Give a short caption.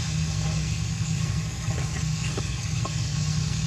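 Steady low hum of an idling engine.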